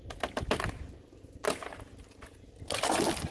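A large chainsaw-cut tree limb breaking free and falling: several sharp wood cracks, a loud splintering snap, then a crash of branches and wood hitting the ground about two and a half seconds in.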